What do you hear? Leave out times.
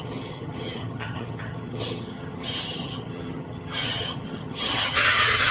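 A lifter's strained breathing and forced exhales while holding a 201.5 kg barbell in the crook of his elbows.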